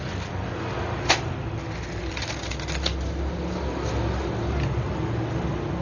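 Bamboo incense sticks clicking and clattering as they are handled: one sharp click about a second in, then a short cluster of lighter clicks around three seconds, over a steady low hum.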